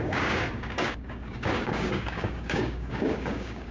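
Packing tape ripped off a cardboard shipping box and the flaps pulled open: a run of irregular tearing and rustling, loudest in the first second.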